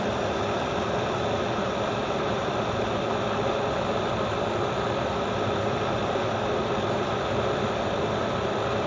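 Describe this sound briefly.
Glass electric kettle heating water, a steady rushing noise as small bubbles form on the bottom and steam rises, short of a full rolling boil.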